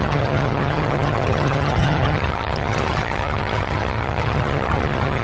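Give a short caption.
Outdoor wind and sea ambience: a steady rush with a low rumble of wind on the microphone.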